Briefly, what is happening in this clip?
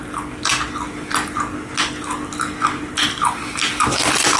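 A person chewing crunchy cheese-flavoured peanuts.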